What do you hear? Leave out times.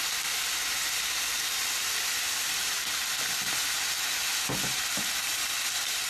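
Slices of beef sizzling steadily in a hot frying pan as they pan-fry.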